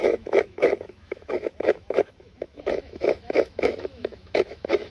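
Fresh coconut being grated by hand: quick, even scraping strokes, about three to four a second.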